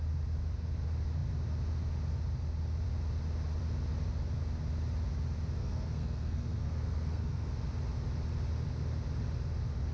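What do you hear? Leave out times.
A Piper Warrior II's four-cylinder Lycoming engine and propeller in flight, a steady, unchanging low drone heard from inside the cabin.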